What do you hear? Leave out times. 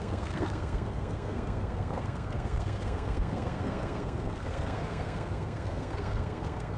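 Distant jet engine rumble from a Boeing 737-800's CFM56-7B turbofans at low power after touchdown, fading slowly as the airliner slows and turns off the runway.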